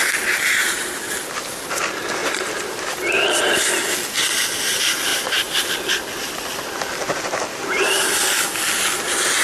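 Bark being pried and worked loose from a standing conifer trunk with a hand tool: scattered small scrapes, cracks and ticks. There are a couple of brief higher squeaks, about three and a half seconds in and again near the end.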